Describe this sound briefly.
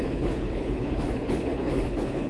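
A New York subway ② train of R142 cars running into an elevated station and rolling along the platform.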